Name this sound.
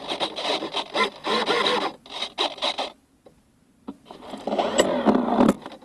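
motor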